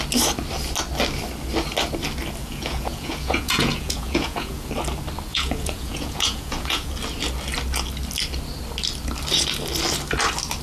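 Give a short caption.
Close-miked biting and chewing of KFC crispy fried chicken: irregular sharp crunches as the breaded coating breaks, over a steady low hum.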